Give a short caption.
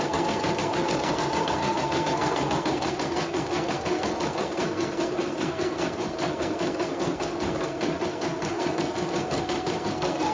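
CNY computerized embroidery machine stitching a test design after servicing, set to 450 stitches a minute.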